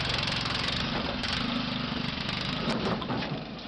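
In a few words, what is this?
small engine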